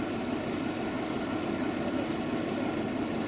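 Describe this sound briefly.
Steady machinery drone of grain loading: grain running off a tipper truck onto a moving belt conveyor and down into a hopper wagon, with engines running underneath.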